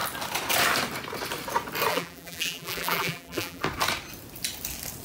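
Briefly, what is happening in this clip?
Crispy skin and meat of a whole deep-fried chicken crackling and tearing as the wing is pulled off by hand, in faint, irregular crackles.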